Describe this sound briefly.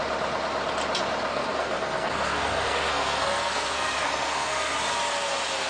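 Dump truck engine running at idle.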